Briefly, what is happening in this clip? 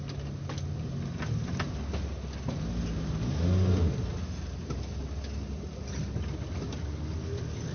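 Off-road vehicle's engine running at low revs while crawling over a rough track, its pitch rising and falling several times with the throttle.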